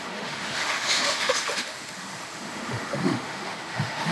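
Shallow seawater trickling and sloshing as a hand reaches into it to grab a shrimp, with a little splashing about half a second in.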